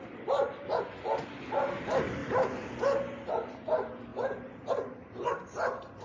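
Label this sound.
dog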